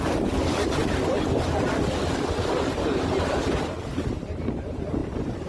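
Wind buffeting the microphone on a moving passenger ferry, over the steady low drone of its engine and water rushing past the hull. The wind eases about three and a half seconds in.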